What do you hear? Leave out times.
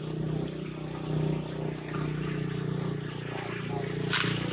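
A steady low motor hum under outdoor background hiss.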